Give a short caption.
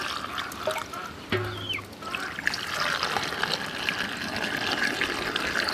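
Liquid poured from a metal jug into glass jars of sliced nectarines, trickling and splashing in several long stretches.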